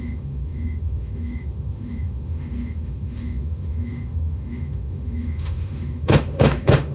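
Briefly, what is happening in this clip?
A plastic squeeze bottle of puffy paint being knocked nozzle-down, in quick runs of sharp taps.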